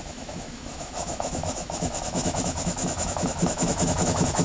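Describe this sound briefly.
Pencil scratching on paper in quick, continuous shading strokes over a faint steady hum.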